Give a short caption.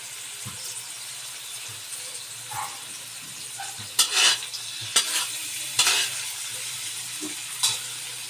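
A metal spatula scraping and stirring oyster sauce with garlic and onion in a hot wok, over a steady sizzle.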